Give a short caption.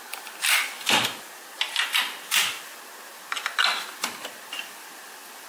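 Plastic building bricks clicking and snapping together as toy pieces are handled and pressed onto a model, in irregular single clicks and quick clusters.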